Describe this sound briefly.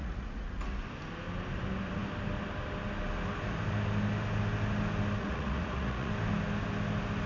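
Car engine and tyre noise while driving.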